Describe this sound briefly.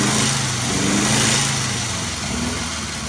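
Austin 7's four-cylinder side-valve engine running on three cylinders, with one cylinder not firing.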